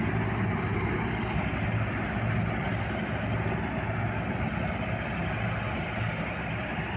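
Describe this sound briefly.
Combine harvester's engine and threshing machinery running steadily as it cuts wheat.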